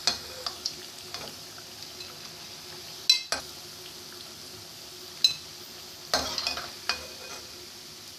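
Pakoras deep-frying in hot oil in a wok, a steady sizzle, with a metal spoon clinking and scraping against the pan as they are lifted out. The sharpest clink comes about three and a half seconds in, and a cluster of clinks follows between five and seven seconds.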